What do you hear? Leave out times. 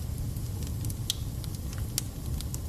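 Wood fire burning in a fireplace: a steady low rumble of the flames with many scattered crackles and spits from the logs.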